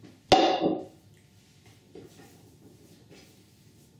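A single sharp knock on the kitchen worktop about half a second in, ringing briefly as it dies away, as the dough ball and mixing bowl are handled; then only faint, soft sounds of dough being kneaded.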